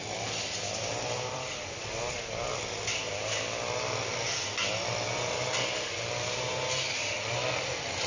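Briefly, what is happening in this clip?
Small two-stroke engine of a handheld cutting tool running, its pitch rising and falling as it is throttled while cutting brush.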